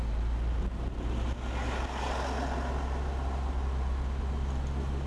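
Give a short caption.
Car driving, heard from inside the cabin.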